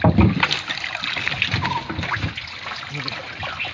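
Water splashing and trickling off a wet cast net full of weed as it is hauled out of the river over a boat's side, with one loud sharp impact about a quarter second in.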